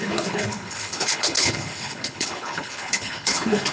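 A few sharp knocks and clicks, a cluster about one and a half seconds in and another near the end, from PVC drain pipe and broken brick being handled on a rubble floor.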